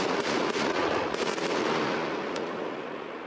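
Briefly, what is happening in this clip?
Professional fireworks display: a dense barrage of shell bursts and crackling.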